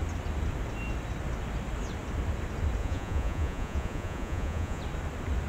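Steady hiss and low rumble of a trail camera's microphone outdoors, with a few faint, quick, high descending chips from small birds and one brief thin whistle about half a second in.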